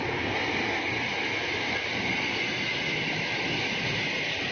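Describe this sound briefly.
Ex-Tokyo Metro 6000 series electric commuter train passing close by, its wheels running on the rails.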